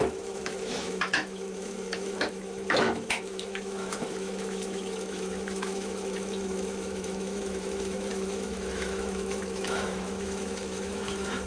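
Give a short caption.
A shower running: water spraying from a hand-held shower head onto a person and a tiled shower tray.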